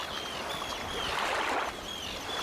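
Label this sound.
waves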